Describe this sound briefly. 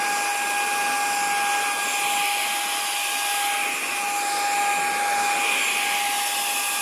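A 550 W cordless stick vacuum running: a steady, high motor whine over rushing air as its floor head is pushed across rugs and carpet.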